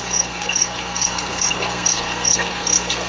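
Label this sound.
aquarium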